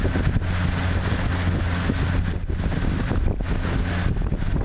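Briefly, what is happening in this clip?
Motorboat engine running steadily at towing speed, a constant low drone heard from aboard the towing boat, with wind buffeting the microphone.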